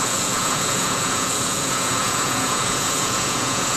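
Steady background hiss and hum from the recording microphone, unchanging throughout, with no other sound.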